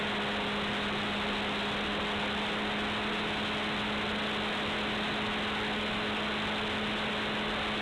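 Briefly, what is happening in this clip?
Onboard sound of a model airplane in flight: its motor and propeller run at a steady pitch under a loud, constant rush of wind over the onboard camera's microphone.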